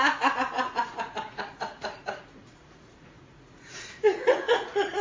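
People laughing hard: a fit of quick, pulsing laughter that fades out about two and a half seconds in, then a fresh burst of laughter near the end.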